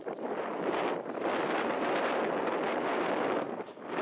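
Wind gusting across the camera microphone: a loud, steady rushing noise that eases near the end.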